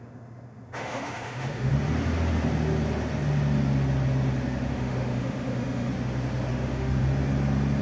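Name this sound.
car engine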